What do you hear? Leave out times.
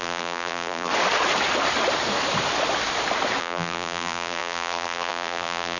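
Coloured pencil shading on paper.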